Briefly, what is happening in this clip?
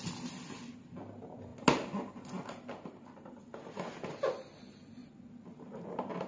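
Cardboard packaging being opened by hand: the seal tab torn loose and the box flap pulled up.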